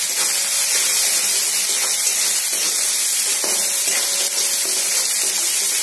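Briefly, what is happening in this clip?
Chopped onion, garlic and spice pastes sizzling in hot oil in a metal kadai while a spatula stirs them: the masala being sautéed. A steady sizzle.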